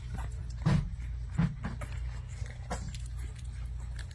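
Corgi puppies making two short, loud barks about a second in, less than a second apart, with faint scuffling clicks from the litter over a steady low hum.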